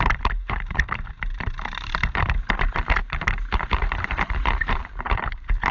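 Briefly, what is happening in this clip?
Quad bike (ATV) being ridden over rough ground.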